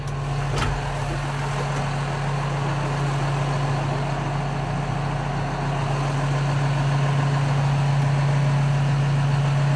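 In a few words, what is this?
tractor engine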